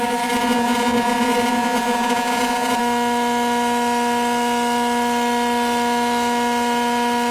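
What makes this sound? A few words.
planer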